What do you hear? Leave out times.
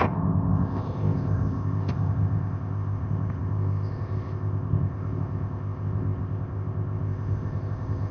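Automatic tunnel car wash heard from inside the car: a steady rush of water spray and wash machinery.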